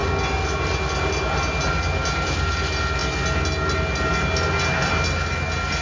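Amtrak Surfliner train running past at close range: the F59PHI diesel locomotive's engine drones steadily under a steady high whine, with the rolling of the railcars' wheels on the rails.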